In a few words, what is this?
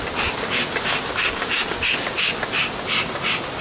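bee smoker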